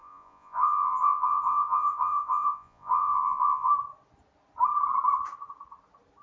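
Zebra dove (perkutut) cooing: three phrases of quick, rolling coo notes, the first starting about half a second in and the last ending around six seconds.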